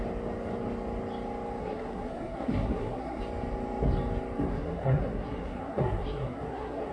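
An engine running steadily at idle, a constant hum of several steady tones. A few louder knocks and short sliding sounds come in the middle, and the hum cuts off suddenly at the end.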